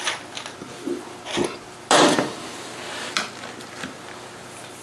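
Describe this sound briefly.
Small metal steering-box parts being handled and set down on a workbench: light clinks and rustles.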